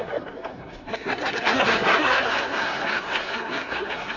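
Studio audience laughing, the laughter swelling about one and a half seconds in and then fading.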